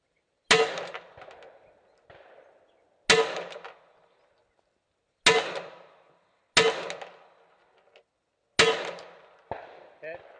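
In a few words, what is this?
pistol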